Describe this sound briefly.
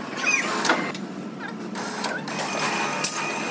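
Steady mechanical working noise with repeated metallic clicks and knocks and a few brief high squeaks.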